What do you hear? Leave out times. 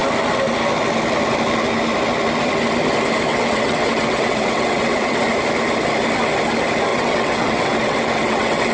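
Engine of a crane truck running steadily to work its truck-mounted crane.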